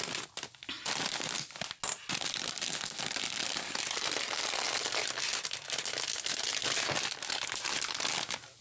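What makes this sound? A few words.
foil bag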